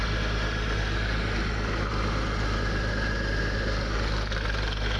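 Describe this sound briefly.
Porsche Boxster flat-six engine idling, heard close at the accessory belt drive, with a steady high note over the engine sound. The noise comes from the idler pulley in the belt drive, whose bearing is failing.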